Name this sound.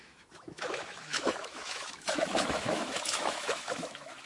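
fish splashing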